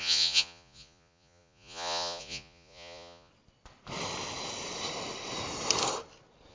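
Heavy breathing during a set of cable pullovers on a cable machine: a quick run of clicks from the machine near the start, a short breath about one and a half seconds in, then a long forceful exhale of about two seconds.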